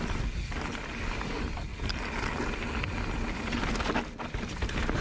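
Mountain bike descending a loose slate trail: tyres crunching over the stones and the bike rattling, a continuous rough noise with many small knocks.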